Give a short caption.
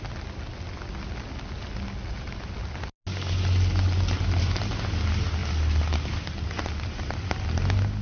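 Steady rain falling on wet pavement, a continuous hiss.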